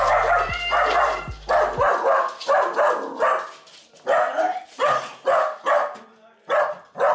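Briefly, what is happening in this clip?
A man retching and gagging over a toilet after swallowing a raw fish eye and cat food with mayonnaise.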